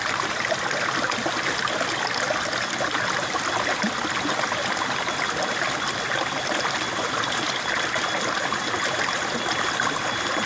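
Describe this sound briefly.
Stream water running and trickling over rocks, a steady rush.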